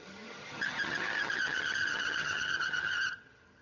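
Car tires screeching over a running engine. A rising engine note comes first, then a loud steady squeal from about a second in, which cuts off suddenly just past three seconds and leaves a short fading tail.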